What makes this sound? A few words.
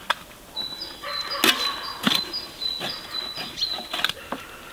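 shovel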